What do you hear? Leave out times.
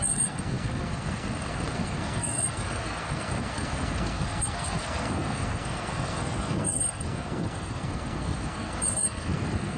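John Deere 7830 tractor's six-cylinder diesel running steadily under load as it pulls a Grimme SE 170-60 twin-row potato harvester, with the harvester's digging and elevating gear running at the same time.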